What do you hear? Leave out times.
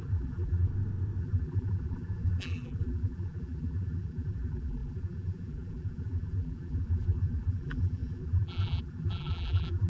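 Car engine and tyre rumble heard from inside the cabin, a steady low drone while cruising.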